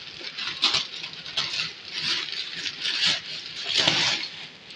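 Plastic courier mailer bag crinkling and rustling in irregular bursts as it is cut open with scissors, and a foam-wrapped box is pulled out of it. The loudest rustle comes about four seconds in.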